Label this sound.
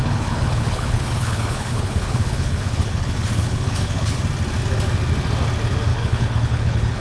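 engine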